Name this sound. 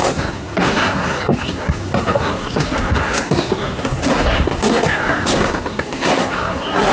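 footsteps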